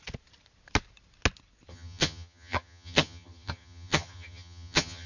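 A small axe splitting a piece of dry firewood on a wooden board: about ten sharp wooden knocks, roughly two a second.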